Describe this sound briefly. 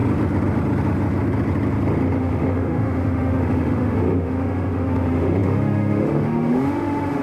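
1999 Polaris XCR 800 snowmobile's two-stroke three-cylinder engine running just after a pull start, very loud, idling with a few short throttle blips.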